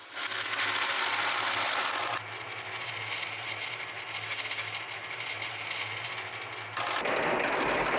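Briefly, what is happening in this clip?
Dozens of marbles rolling and clicking together along a wavy groove in a wooden track, a dense continuous rattle.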